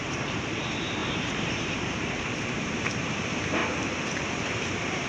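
Steady, even noise of busy city road traffic, with a couple of faint clicks about halfway through.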